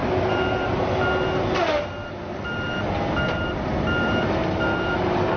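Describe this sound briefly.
Tigercat LX830D tracked feller buncher working: its diesel engine and hydraulics running hard, the pitch rising and falling, while its travel alarm beeps over and over. A few sharp cracks stand out over the machine noise.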